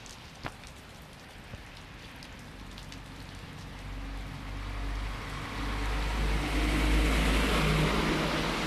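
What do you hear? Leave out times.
Heavy rain falling steadily on the road and surroundings, a constant hiss of rain on wet ground.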